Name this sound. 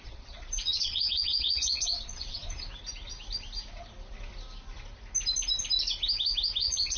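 songbird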